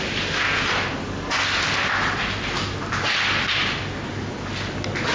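A series of short scraping swishes, each about half a second long, the loudest about one and a half and three and a half seconds in, followed by two faint clicks near the end.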